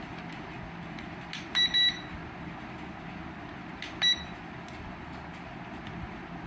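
A toy RC helicopter's remote control beeping as its buttons are pressed: a click then a quick double beep about one and a half seconds in, and another click and a single short beep about two seconds later, over a steady faint hiss.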